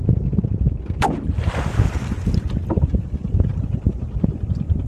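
A long wooden pole slapped hard onto the water surface: a sharp smack about a second in, then a second of splashing spray and a smaller smack a little later. The water is beaten like this to frighten fish so they run into the set net. Wind rumbles on the microphone throughout.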